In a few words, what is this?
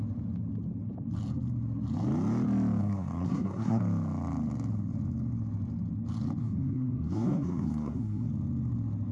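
truck engine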